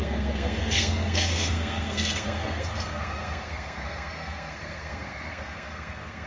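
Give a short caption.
Diesel-electric locomotives of coal trains running.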